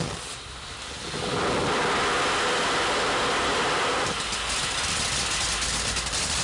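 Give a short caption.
Lesli Essentials 'El Diablo' ground firework fountain spraying sparks with a continuous loud rushing hiss.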